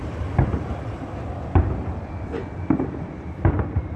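Aerial fireworks shells bursting overhead: four sharp bangs about a second apart.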